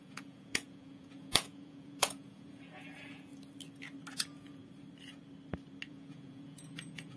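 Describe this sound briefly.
Eggs being cracked into a stainless steel bowl: irregular sharp taps and clicks of shell on the metal.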